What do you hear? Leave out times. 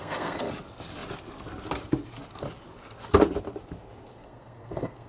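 Cardboard box and cardboard packing insert scraping, rustling and knocking as a cast iron sump pump is lifted out by hand.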